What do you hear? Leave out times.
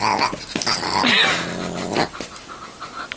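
A dog and a Siamese cat play-fighting, with low growling and a few short cries and pats.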